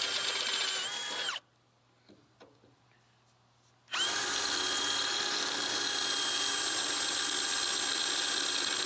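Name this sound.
cordless drill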